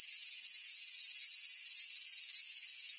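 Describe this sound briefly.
Cicadas buzzing steadily in a high-pitched chorus.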